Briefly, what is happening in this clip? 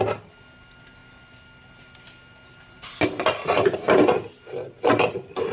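Kitchen clatter of pots and dishes.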